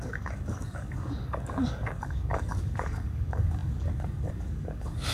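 English bulldog licking and chewing soil: a run of irregular wet smacking and crunching clicks from his mouth in the dirt, with a couple of brief low snorts.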